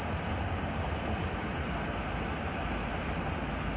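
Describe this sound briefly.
Paper food wrapper crinkling and rustling in irregular bursts as a sandwich in it is handled.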